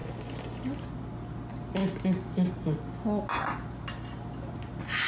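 A spoon clinking and knocking against a ceramic soup bowl several times while eating, then a short hissing noise just before the end.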